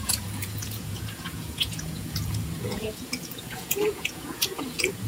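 Children eating: soft chewing and scattered small clicks of plastic forks against plates, over a steady low hum.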